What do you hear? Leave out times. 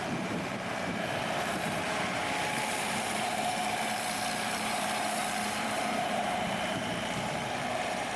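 Diesel engine of a 2006 Komatsu SK1020-5N skid steer, a Yanmar 3.3-litre four-cylinder, running steadily, its sound shifting a little now and then.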